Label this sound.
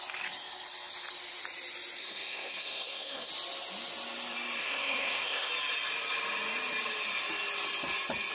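power tool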